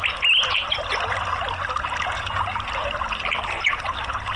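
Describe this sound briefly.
Steady running water like a stream or waterfall.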